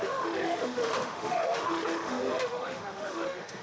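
Indistinct talking close by, with a few short knocks.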